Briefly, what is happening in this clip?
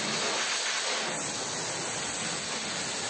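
Pressure washer's high-pressure water jet spraying, a steady hiss with slight rises and falls.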